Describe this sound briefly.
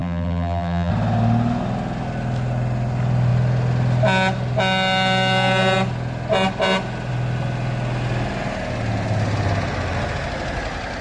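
Kenworth K100E cabover's Cummins Big Cam IV diesel running.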